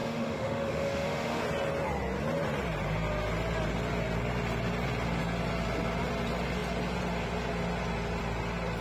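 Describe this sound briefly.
Tumosan 8095 tractor's diesel engine working under load while it pulls a disc harrow through ploughed soil.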